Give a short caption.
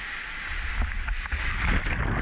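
Steady rush of a waterfall pouring into a pool in a narrow rock canyon.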